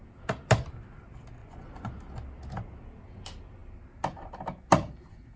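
Irregular light clicks and taps, about ten of them spread unevenly, as a screwdriver works the small T10 screws out of a TiVo Bolt's case and the plastic case is handled.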